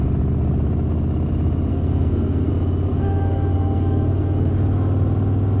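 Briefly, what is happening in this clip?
A vehicle engine running steadily: a low drone with a fast, even pulse.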